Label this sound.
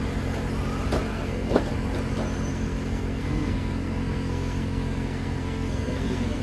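motor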